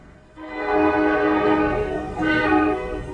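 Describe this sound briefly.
Air horn of Juniata Valley Railroad diesel locomotive #446 blowing for a grade crossing, a chord of several steady tones.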